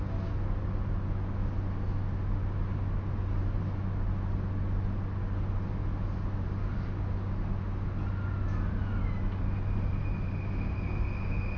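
Inside the motor car of a JR East E235-series electric train: a steady low hum from the train's equipment. About nine and a half seconds in, the Mitsubishi SiC VVVF inverter starts with a steady, high-pitched tone, the shrill asynchronous-mode sound heard as the train begins to accelerate.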